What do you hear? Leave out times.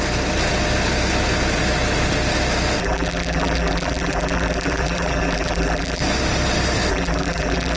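Heavy diesel engine running at steady revs, a constant hum with steady tones that neither rise nor fall.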